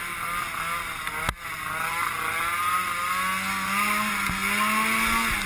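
Snowmobile engine running at speed, its pitch wavering, climbing about three and a half seconds in and dropping back near the end. A single sharp knock just under one and a half seconds in.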